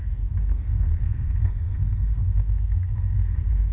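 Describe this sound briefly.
A small fishing boat under way: a steady low rumble from its motor, with light water noise.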